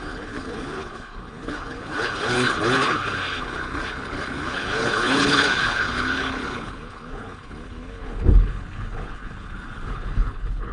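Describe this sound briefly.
Enduro motorcycle engine revving up and down repeatedly.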